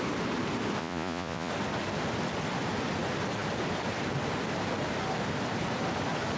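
Fast-flowing mountain river rushing over rocks in white-water rapids, a steady, even wash of water noise.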